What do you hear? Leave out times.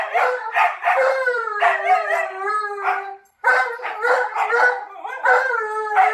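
An Alaskan malamute and a husky puppy howling and woo-ing back and forth at each other, long wavering howls with only brief pauses between them.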